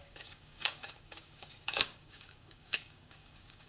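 A tarot deck being shuffled by hand: soft card-on-card rustling with three sharper snaps about a second apart.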